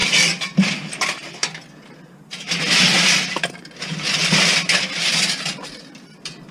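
Pieces of scrap metal clattering and clinking as they are tossed and shoved into the gaps of a packed scrap bin, in three bursts.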